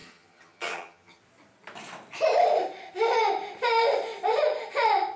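A child laughing: a run of about six rhythmic ha-ha pulses starting about two seconds in, after a couple of soft knocks.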